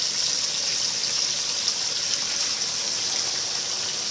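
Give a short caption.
Water from kitchen taps pouring into a stainless steel sink of soapy water.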